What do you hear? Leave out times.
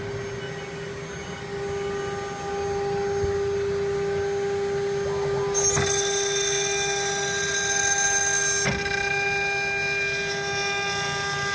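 Six-spindle CNC router with a rotary axis carving a wooden cylinder.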